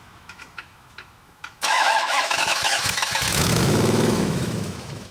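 Chrysler 361 big-block V8 on a run stand cranked over after a squirt of fuel down the carburetor. It starts suddenly about one and a half seconds in, catches and runs up briefly, then winds down and dies near the end as it runs short of fuel; the tank was not filled enough.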